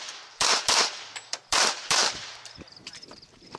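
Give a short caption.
CZ Tactical Sport competition pistol firing rapid shots, mostly in quick pairs.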